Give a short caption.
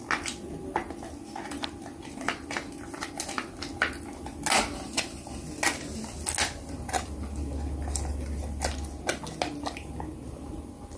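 Black Labrador puppy gnawing a dried chew treat: irregular crunching and sharp cracks from its teeth on the hard chew, a handful of them much louder than the rest.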